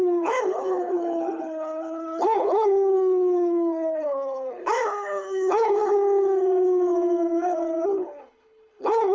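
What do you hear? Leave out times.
Two basset hounds howling along with a rotating public-address warning siren.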